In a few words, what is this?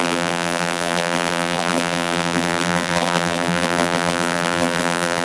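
ocean waves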